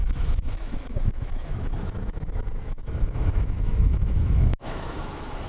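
Motor scooter riding across a wooden plank bridge: a loud, uneven low rumble that cuts off abruptly about four and a half seconds in.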